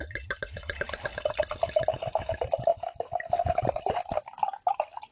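Red wine glugging in rapid pulses from a bottle into a wine glass, the pitch of the pour rising slowly as the glass fills; it stops a little before the end.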